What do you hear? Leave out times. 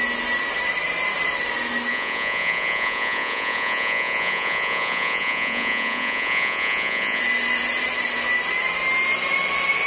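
Electric rotary car polisher running steadily with its pad pressed on car paint, buffing polishing compound. It gives a continuous high motor whine that wavers slightly in pitch as the load on the pad changes.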